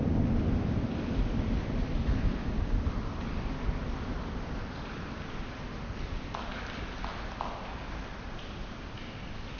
naplavka, Prague, Botic
soundscape under railway bridge where Botic stream enters Vltava river
21 February 2011, 16:15